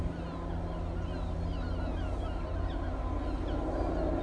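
Distant Bristow coastguard helicopter over the sea, heard as a low steady drone with a thin steady whine, growing slightly louder. Small birds chirp over it, several short chirps a second.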